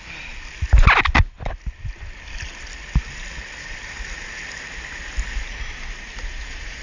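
Ocean surf washing against a rocky shoreline in a steady rush of water, with one wave splashing loudly over the rocks about half a second in.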